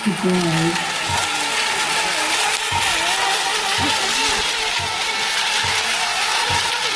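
Several ECO Mini Expert electric RC racing boats running together on the water, their motors giving a layered high whine that wavers in pitch as the boats turn and pass.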